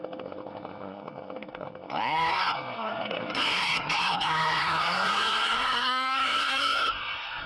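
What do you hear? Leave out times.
HPI Baja 5B 2.0 RC buggy's two-stroke engine with a DDM Dominator tuned exhaust pipe, idling with a fast burble.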